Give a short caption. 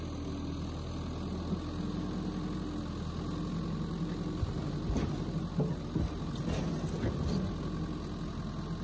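Case skid steer's engine running steadily while its bucket is tipped.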